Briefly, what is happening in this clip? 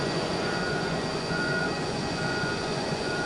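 Twin jet engines of a Boeing 777-200ER airliner at takeoff thrust, a loud steady roar as it lifts off.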